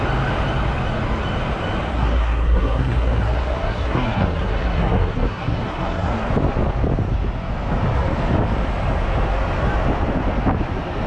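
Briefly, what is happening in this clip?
Steady loud rumble and rattle of a moving vehicle.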